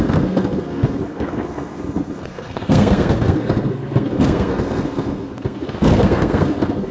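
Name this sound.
thunderstorm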